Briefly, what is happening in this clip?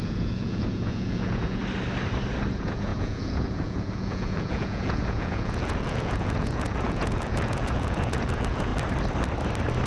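Suzuki GSF1200 Bandit's inline-four engine running as the motorcycle rides through slow traffic.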